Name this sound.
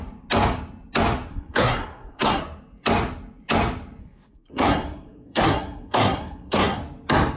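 hammer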